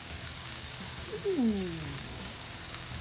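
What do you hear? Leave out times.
Chicken pieces sizzling and bubbling in a stainless steel pan as the lid comes off, a steady hiss.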